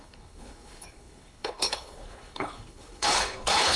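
Light metal clinks, then two hard hammer blows near the end on a 5/16 drift punch, each with a metallic ring. The blows drive a tight interference-fit pinion pin out of a Powerglide planetary gear carrier.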